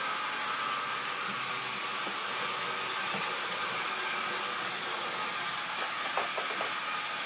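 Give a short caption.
Model railway locomotive's small electric motor whining steadily and its wagons' wheels rattling on the track as a train of tank wagons runs around the layout.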